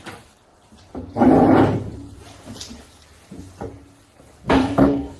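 Desk and chair handling noise: a bag set down on a desk, then a loud thud with scraping as a chair is moved and sat in about a second in. After that come a few knocks and rustles as a paper is handled, with two sharp knocks near four and a half seconds in.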